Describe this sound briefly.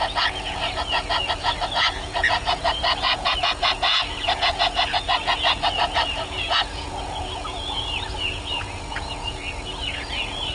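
Helmeted guineafowl cackling.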